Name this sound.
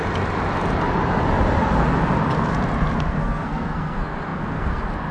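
bicycle ride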